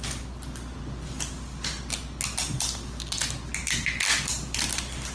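Plastic of an L.O.L. Surprise toy ball being pulled and peeled open by hand, crackling in a string of small irregular clicks that grow thicker and louder about three and a half seconds in.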